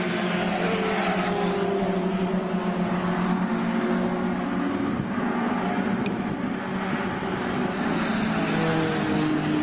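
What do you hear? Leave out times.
Several racing pickup trucks' engines running hard at race speed, their steady notes overlapping and shifting in pitch as the trucks pass.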